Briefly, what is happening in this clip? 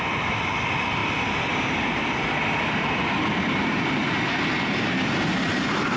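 Jet engine noise of an Airbus A320-214 (CFM56-5B turbofans) on landing approach: a loud, steady engine noise.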